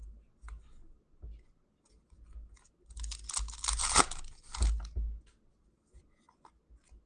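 A hockey card pack's wrapper torn open by hand: a crinkly tearing burst starting about three seconds in and lasting about a second and a half. Light rustles and taps of cards being handled come before and after it.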